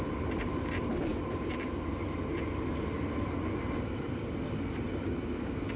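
London Underground Piccadilly line train running between stations, heard from inside the carriage: a steady rumble of wheels on the rails with a thin steady whine over it, and a few faint knocks about a second in.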